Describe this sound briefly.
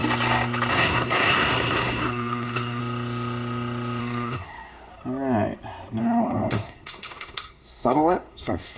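Electric coffee burr grinder running steadily as it doses ground coffee into an espresso portafilter.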